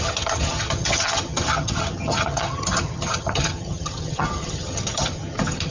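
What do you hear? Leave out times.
Spatula stirring peanuts and roasted chana into hot jaggery syrup in a non-stick pan: irregular scrapes and clicks of the nuts against the pan.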